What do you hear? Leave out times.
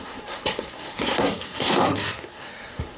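Clamping a laminated plywood glue-up: runs of sharp clicks and knocks from one-handed bar clamps being ratcheted tight and boards being handled, coming in several clusters.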